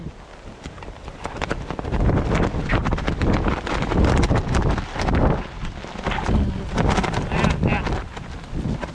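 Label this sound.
wind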